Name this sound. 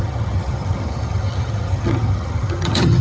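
hatch lid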